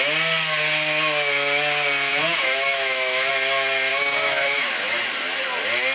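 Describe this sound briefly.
Two-stroke petrol chainsaw cutting through walnut tree limbs at high revs. Its engine pitch sags under load and climbs again over and over, and it drops back toward idle a few times between cuts.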